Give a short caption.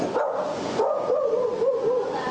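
A pack of big dogs barking and yipping at once in a continuous din.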